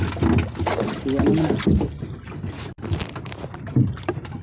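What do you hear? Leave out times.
Water splashing and lapping around a small wooden outrigger boat, with irregular knocks and clatter as handline fishing line and gear are handled inside the hull. A few short pitched sounds come up now and then.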